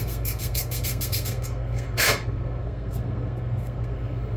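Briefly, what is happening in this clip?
Hobby knife blade scraping paint off a plastic model-kit tire half in quick short strokes.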